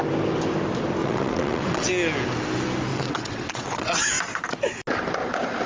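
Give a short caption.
Skateboard wheels rolling on concrete sidewalk, with sharp clacks of the board popping and landing flat-ground tricks several times through the stretch.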